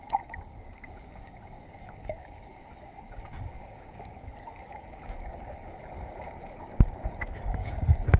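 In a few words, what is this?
waterfall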